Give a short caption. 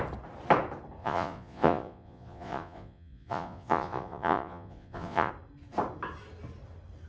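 Kitchen knife chopping onion on a wooden cutting board.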